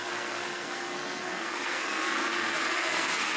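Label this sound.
traffic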